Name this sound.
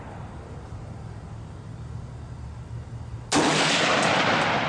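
rifle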